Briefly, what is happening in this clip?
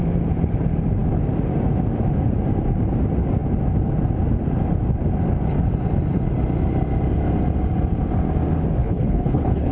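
Motorcycle riding along a road, heard from a camera mounted on the bike: a steady engine drone mixed with wind rush.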